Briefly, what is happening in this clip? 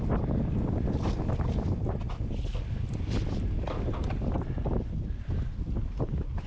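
Wind buffeting the microphone of a mountain bike rider's action camera, over the steady noise of knobby tyres rolling on wet, muddy dirt and the bike rattling on the bumps.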